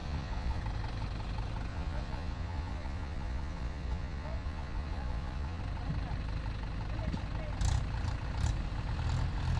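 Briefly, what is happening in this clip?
Mahindra 475 DI tractor's diesel engine working under load as it hauls a loaded trolley up out of a dug trench.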